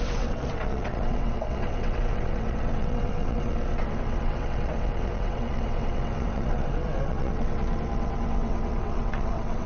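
JCB backhoe loader's diesel engine running steadily, heard from inside the cab while the backhoe arm is worked.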